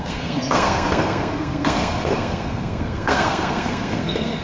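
Badminton rackets striking the shuttlecock in a rally: three sharp smacks a little over a second apart, each with a short echo, then a fainter tick near the end.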